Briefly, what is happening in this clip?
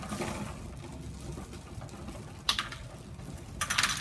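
Dry Apple Jacks cereal poured from its box into a plastic bowl.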